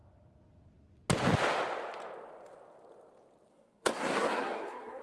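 Side-by-side combination gun (12 gauge and .45-70) fired twice, about two and a half seconds apart: one barrel with a black-powder buckshot load and one with a black-powder .45-70 load. Each very loud shot is followed by an echo that fades over a second or more.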